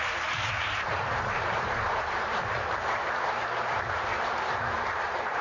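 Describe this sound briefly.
A large audience applauding, steady and sustained.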